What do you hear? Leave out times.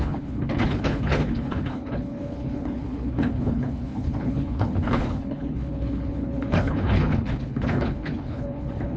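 Kobelco hydraulic excavator's diesel engine running steadily under load while it digs.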